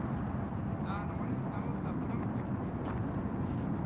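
Steady urban road-traffic noise from a busy street, with the faint voices of people talking close by.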